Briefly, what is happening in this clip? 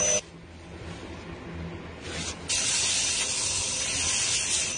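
Wood lathe spinning a turned wooden vessel while a hollowing tool scrapes its inside: a steady scraping hiss with a thin high tone.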